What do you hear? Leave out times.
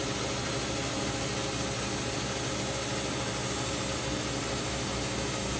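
Two front-loading washing machines, a Siemens Siwamat IQ 716 and a Bosch Aquasensor WFP3231, running together with their drums turning: a steady mechanical hum.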